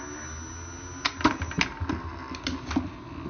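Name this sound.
ball launcher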